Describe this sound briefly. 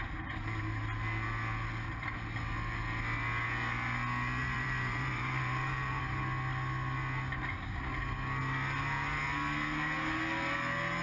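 Onboard sound of an IT7 race car (a first-generation Mazda RX-7 with a rotary engine) at racing speed: the engine note climbs and drops over and over through gear changes and corners.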